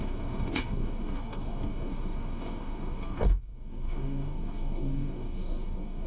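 Steady low hum inside a stopped car's cabin, with a sharp click just under half a second in and a loud thump about three seconds in. Two short, even buzzing hums follow about a second later.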